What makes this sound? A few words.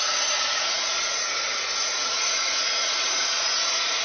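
hair dryer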